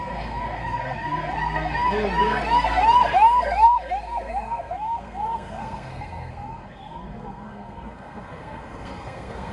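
Police siren on a convoy vehicle, a fast rising-and-falling yelp, growing louder to a peak about three seconds in, then fading as the vehicle passes.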